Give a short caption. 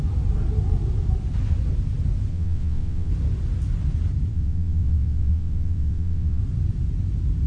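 A steady low rumble.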